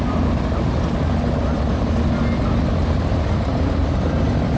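A boat engine running with a steady low rumble and a faint steady hum over it.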